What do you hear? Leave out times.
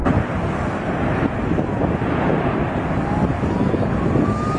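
Continuous low rumbling roar of the La Palma volcanic eruption.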